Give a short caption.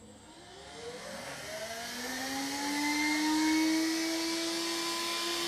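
MECO cordless handheld vacuum motor spinning up.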